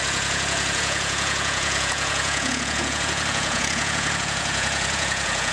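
Front-loader tractor's engine running steadily.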